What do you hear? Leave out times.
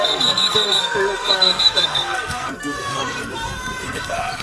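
Spectators shouting and cheering, many voices overlapping.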